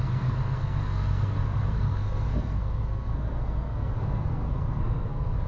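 Cab noise of a Western Star semi-truck on the move: its diesel engine drones steadily at low pitch under a fainter even rush of road noise, heard from inside the cab.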